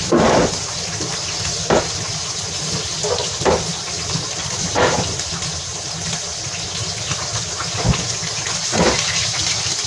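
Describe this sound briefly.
Milkfish frying in hot oil in a pan.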